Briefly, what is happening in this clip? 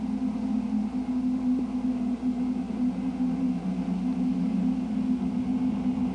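Suspense underscore of a TV drama.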